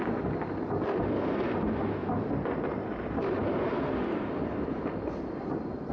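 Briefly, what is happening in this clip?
Distant fireworks salute fired from salute launcher vehicles: a continuous rolling rumble of shell bursts.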